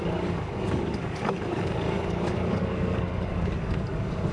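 Golf cart running steadily as it is driven across grass, its engine giving a continuous low drone.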